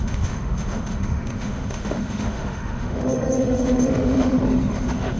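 A dog running and splashing through shallow marsh water, its paws churning the water, over wind rumble on the microphone. A steady low hum comes in about three seconds in.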